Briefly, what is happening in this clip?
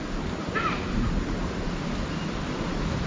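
Steady rushing outdoor noise, heaviest in the low end.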